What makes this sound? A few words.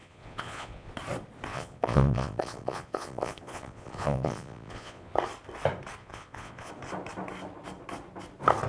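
handling noise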